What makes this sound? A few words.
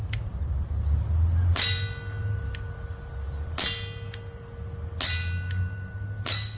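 air pistol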